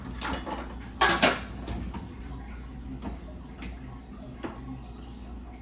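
Pots and dishes clattering as they are handled. The loudest clatter, lasting under half a second, comes about a second in, followed by a few faint knocks.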